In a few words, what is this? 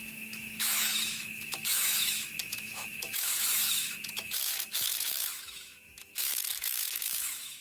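impact wrench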